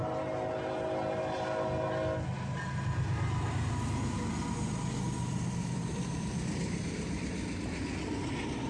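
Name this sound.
train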